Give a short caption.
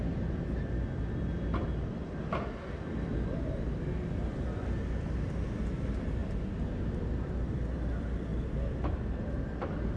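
Busy city street traffic: cars and SUVs passing slowly close by over a steady low rumble, with people talking in the background and a few sharp knocks.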